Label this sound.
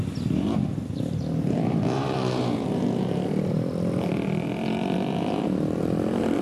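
motorcycle engine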